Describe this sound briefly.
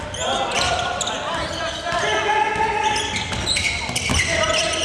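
Basketball game sounds in a gymnasium: the ball bouncing on the hardwood court and players' and bench voices shouting, echoing through the hall.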